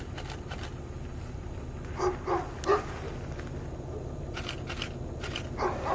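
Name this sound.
dog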